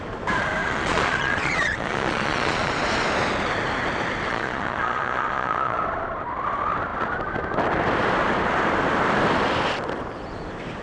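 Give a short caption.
Air rushing over the camera's microphone as a tandem paraglider flies.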